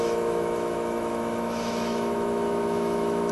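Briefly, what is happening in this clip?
Steady electrical hum made of several even tones, with faint soft scrapes and rustles a few times as hands work a micrometer against a telescopic bore gauge.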